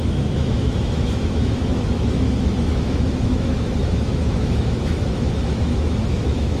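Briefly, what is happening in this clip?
Cabin running noise of an Alstom Movia R151 metro train slowing into a station: a steady low rumble.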